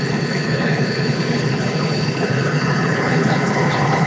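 Hawker 400's twin rear-mounted turbofan jet engines running up for takeoff, heard inside the cabin: a steady dense rumble with several high whining tones that edge slowly upward in pitch as the sound grows a little louder.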